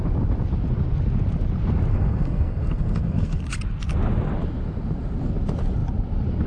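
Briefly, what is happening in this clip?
Wind buffeting the microphone on a fast bicycle descent: a steady low rumble.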